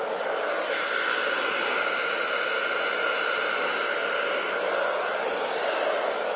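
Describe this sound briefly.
Blow dryer running steadily.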